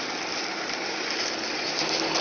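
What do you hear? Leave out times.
Steady outdoor street noise.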